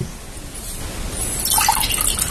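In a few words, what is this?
water pouring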